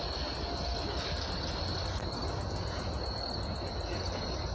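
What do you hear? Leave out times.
Crickets chirping in a steady high trill, over a faint low rumble from the receding train.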